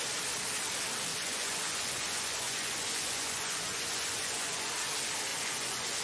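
Loud, steady static-like noise: an even hiss across the whole range, with no pauses or distinct events.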